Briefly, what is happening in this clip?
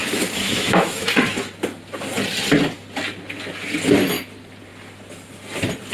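Cardboard packaging and a boxed part being pulled out and handled: irregular scraping and rustling with several sharp knocks and rattles.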